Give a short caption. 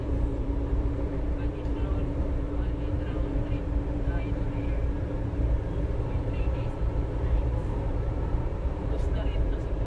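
Cabin noise of a Manila MRT light rail train under way: a steady low rumble.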